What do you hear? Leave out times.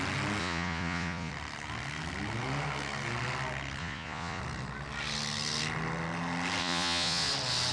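Demolition derby cars' engines revving, several at once, their pitch climbing and dropping again and again as the cars drive and ram about the arena.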